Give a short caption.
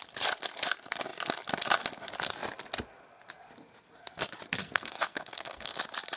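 Foil trading-card pack wrappers crinkling and tearing as packs are opened by hand, in several spells with brief pauses between them.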